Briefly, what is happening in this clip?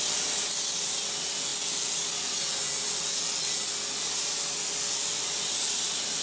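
DeWalt corded angle grinder with a flap disc sanding weld spatter off a steel welding table: a steady motor whine under the hiss of the disc grinding on the steel.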